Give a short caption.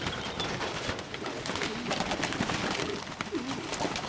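Fantail pigeons cooing in a flock, low bending coos over many short sharp flaps and clatters of wings.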